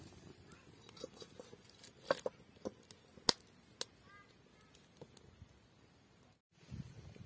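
Dry twigs crackling in a small wood fire, with scattered sharp pops, most of them between about two and four seconds in.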